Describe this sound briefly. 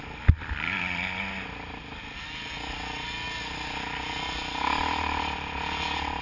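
Dirt bike engines running on a trail, the engine pitch rising and falling as the throttle is worked.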